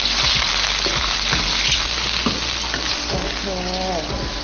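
Squid and garlic sizzling in hot oil in a wok, with a metal spatula scraping and clicking against the pan as they are stir-fried. Right at the end, a sharp metallic clang rings on briefly.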